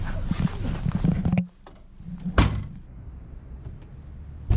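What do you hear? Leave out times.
Car doors shutting.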